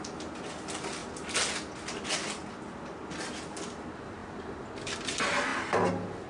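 Light knocks and rustling of things being handled, then a scrape and a solid thump about six seconds in, like a door or lid shutting.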